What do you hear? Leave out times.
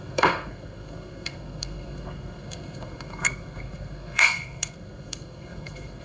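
Scattered small clicks and taps of cable plugs and a small metal-cased audio extractor being handled, as a USB-C power plug is pushed into the box and cables are picked up. A handful of sharp clicks.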